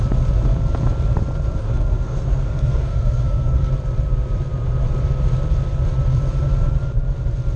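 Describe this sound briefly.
Onewheel electric skateboard's hub motor whining steadily while riding.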